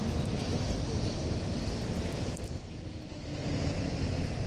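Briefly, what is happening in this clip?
City road traffic heard from a bicycle.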